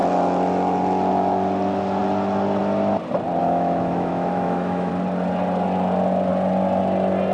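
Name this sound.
race car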